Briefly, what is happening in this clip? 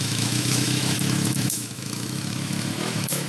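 Honda CRF four-stroke dirt bike engine running steadily.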